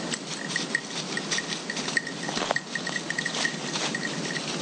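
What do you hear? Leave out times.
A small bell on a hunting dog's collar tinkling at a single high pitch in irregular clusters as the dog moves, over footsteps crunching through dry leaves and snapping twigs.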